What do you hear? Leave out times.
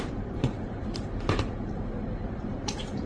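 Pieces of seared beef chuck roast being forked out of a plastic container and dropped into a pressure cooker of broth: a handful of short, wet plops and clicks at irregular spacing.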